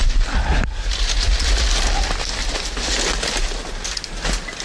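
Footsteps crunching through dry leaves and thin snow, with twigs and brush scraping past, over a low rumble on the microphone. A sharp snap comes just under a second in.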